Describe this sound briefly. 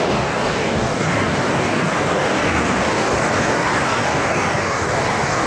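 Ocean surf washing onto a sandy beach, a steady rushing, with wind buffeting the microphone.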